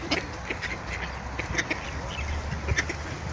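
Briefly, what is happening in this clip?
A flock of mallard ducks quacking, many short calls overlapping and repeating throughout.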